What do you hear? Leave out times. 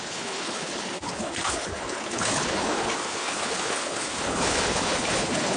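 Fast, silty Copper River water rushing steadily and churning around a wooden fish wheel, with water spilling off its frame.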